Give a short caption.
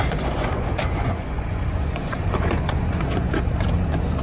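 A plastic storage bin and packaged food being set back onto shelves and among plastic drawers, giving a few sharp knocks and rattles over a steady low hum.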